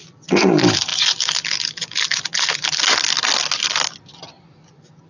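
Trading card pack wrapper torn open and crinkled: a rip just under half a second in, then dense crackly rustling that stops a little after three and a half seconds in.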